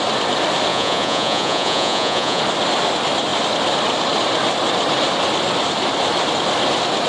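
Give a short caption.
John Deere 70 tractor pulling an International 990 haybine while it cuts standing hay: a steady, unbroken mechanical clatter and rush of the mower-conditioner working, with the tractor running under it.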